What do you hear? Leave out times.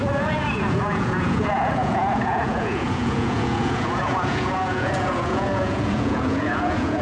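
A pack of AMCA dirt-track speedway cars running together on the track at moderate revs, several engine notes overlapping and rising and falling as they circle.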